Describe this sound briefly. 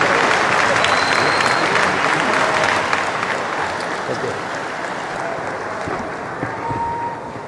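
Large audience applauding.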